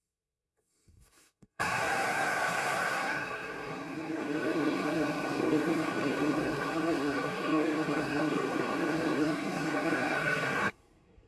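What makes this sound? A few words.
flow bench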